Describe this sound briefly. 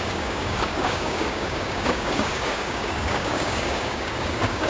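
Archimedes screw hydro turbine turning, its flights carrying water down and releasing it in a steady churning rush, with small splashes and slaps throughout.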